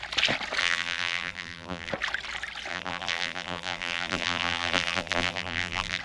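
Shallow seawater lapping and sloshing close to the microphone: a steady watery hiss broken by many short, irregular slaps and splashes.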